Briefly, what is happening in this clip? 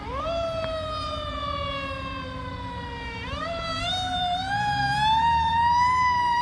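Fire truck siren winding up in several short pushes to a high whine.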